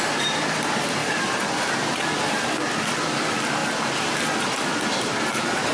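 Steady restaurant background noise, with a few light clicks of wooden chopsticks against a foam natto tub as the natto is stirred.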